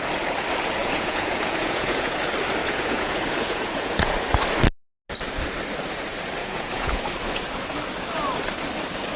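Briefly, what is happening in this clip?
Shallow rocky stream running steadily over stones.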